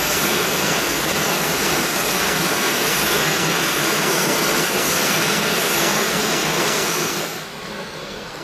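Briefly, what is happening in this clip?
A train passing close by.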